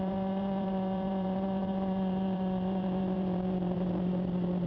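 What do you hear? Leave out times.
Honda CB400 Super Bol d'Or's inline four-cylinder engine running steadily under way.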